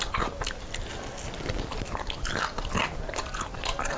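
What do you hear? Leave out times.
A person chewing and biting mouthfuls of mutton curry and seekh kebab close to the microphone, with many sharp, irregular mouth clicks and smacks.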